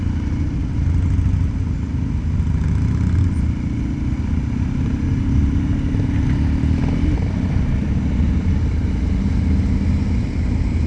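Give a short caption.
Motorcycle engine running under way, heard from the rider's seat.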